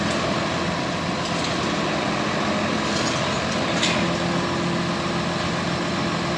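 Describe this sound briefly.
Heavy vehicle engines running steadily.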